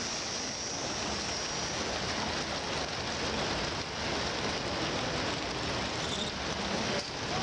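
American Flyer S-gauge model freight train running past on the layout's track: a steady, even rushing clatter of wheels on rail.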